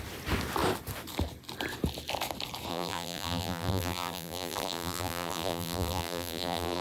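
Dachshund chewing and gnawing a plush corduroy toy: irregular soft bites, small clicks and fabric rustles.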